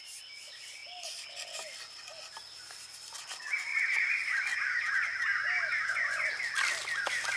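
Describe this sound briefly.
Birds chirping in rapid repeated notes, in two long spells, over a steady high whine.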